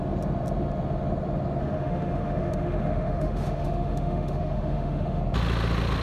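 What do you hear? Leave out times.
John Deere 6330 tractor's diesel engine running steadily, heard inside the closed cab while driving on the road.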